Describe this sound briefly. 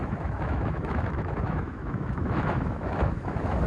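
Wind buffeting the microphone of a camera carried along a street on a moving vehicle: a loud, uneven rumble with gusts, over traffic and road noise.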